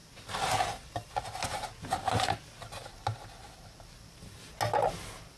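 A small stainless-steel jackknife handled and set on a scale for weighing: a brief rustle, then a run of light clicks and knocks, then a sharper double clatter near the end.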